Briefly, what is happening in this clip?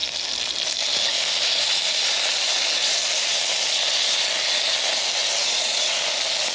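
Pork sausage chunks sizzling in hot vegetable oil in a small camping pot on a gas stove, browning.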